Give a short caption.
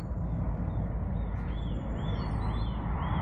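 Small birds chirping and singing over a steady low rumble of outdoor background noise. High falling chirps and runs of four or five short arched notes come again and again.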